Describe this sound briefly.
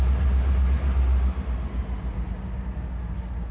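Diesel locomotive engine running under load with a thin high whine over its low drone.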